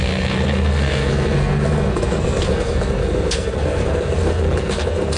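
Off-road truck engines running loud and rough, heard from inside a vehicle's cab, with a sharp crack near the end.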